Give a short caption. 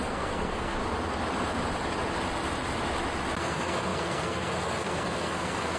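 Small Cheetah rice combine harvester running as it cuts and threshes rice: a loud, steady engine and machinery drone.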